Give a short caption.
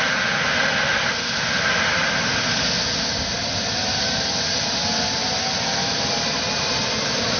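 Twin turboshaft engines of a Eurocopter EC135 helicopter starting and spooling up: a loud, steady turbine noise with a whine that slowly rises in pitch, as the main rotor speeds up.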